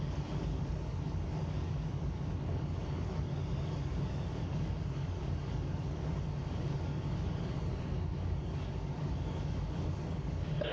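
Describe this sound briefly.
Steady low rumble inside a glider's cockpit as it lands and rolls along the ground: airflow with the main wheel running over the surface.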